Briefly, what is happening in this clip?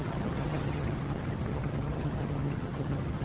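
Steady low rumble of a city at night: distant traffic hum with no distinct events.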